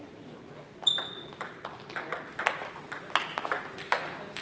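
Table tennis ball in a rally, ticking sharply off the paddles and the table in quick succession. The ticks start about a second in, and the first is the loudest, with a brief ring.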